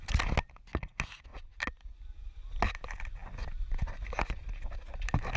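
Handling noise on a GoPro action camera: fingers rubbing and knocking on the housing, an irregular run of clicks, rustles and thumps over a low rumble.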